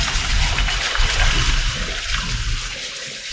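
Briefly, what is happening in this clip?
Dacia Duster SUV driving through water on an off-road track.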